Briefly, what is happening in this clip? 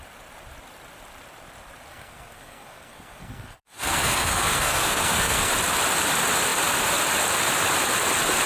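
Steady rush of muddy floodwater pouring across a washed-out road.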